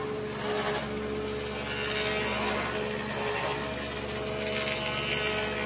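Copy lathe running: its motors hum steadily while the cutter heads shave wooden axe handle blanks, with a dust extractor running alongside. The cutting noise rises and falls every second or two.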